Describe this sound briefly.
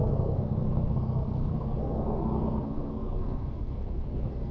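Pitts Special S2S aerobatic biplane's piston engine and propeller going by low and close, the pitch falling steadily as it passes.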